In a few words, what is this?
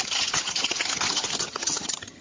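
card pack wrapper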